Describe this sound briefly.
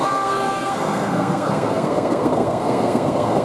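Coaches of the Jayabaya express passenger train passing close at speed, a loud steady clatter and rush of steel wheels on the rails.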